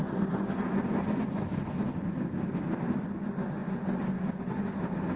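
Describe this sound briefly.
A train running along the track, heard from inside the driver's cab: a steady rumble of wheels on rail.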